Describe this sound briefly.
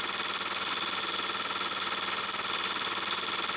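Steady, unchanging hum and hiss with several constant tones and no separate events.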